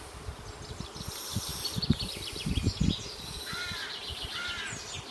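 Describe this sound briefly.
Birds calling outdoors.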